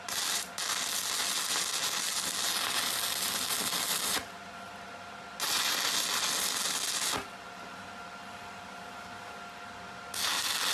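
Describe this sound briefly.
Wire-feed welder running beads on a steel mower spindle.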